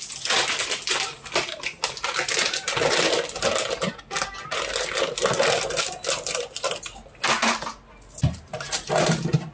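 Plastic snack wrappers crinkling and rustling as packets are handled and laid into a kitchen drawer, with a couple of short pauses in the handling.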